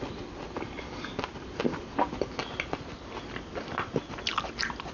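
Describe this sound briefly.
Close-miked mouth sounds of a man biting and chewing a pistachio kulfi ice cream bar: a steady scatter of short wet clicks and smacks.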